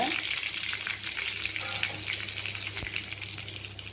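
Hot oil sizzling and crackling in a kadai as curry leaves fry, a powder being shaken into the oil at the start. The sizzle eases slightly toward the end.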